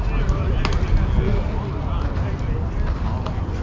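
Indistinct voices of several people talking at a distance over a steady low rumble, with a sharp click about a second in.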